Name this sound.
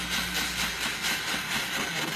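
torch flame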